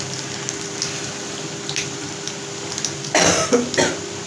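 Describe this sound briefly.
Breadcrumb-coated bread rolls deep-frying in hot oil in an iron wok on high heat.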